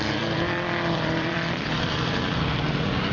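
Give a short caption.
Several mini stock race car engines running hard as the cars race past, their pitch rising and falling as the cars go by.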